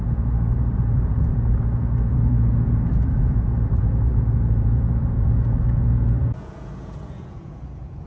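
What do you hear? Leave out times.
McLaren coupe's engine running with a steady low drone, heard from inside the cabin while the car is driven slowly.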